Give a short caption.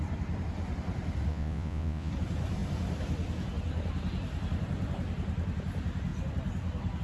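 A steady low engine hum throughout.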